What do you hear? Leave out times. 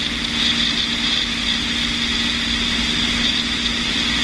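Piston-engine propeller aircraft in steady level flight: engine and propeller running at a constant pitch, with wind rushing over the wing-mounted camera.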